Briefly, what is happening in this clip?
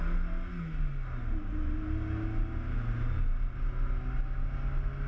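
Car engine pulling uphill.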